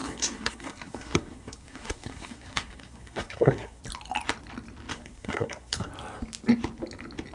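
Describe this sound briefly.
A person chewing and biting large fresh strawberries with whipped cream. Irregular sharp mouth smacks and clicks run throughout, a few of them louder than the rest.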